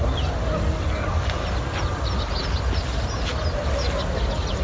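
Many birds chirping and twittering in short, rapid calls, over a steady low rumble of wind on the microphone.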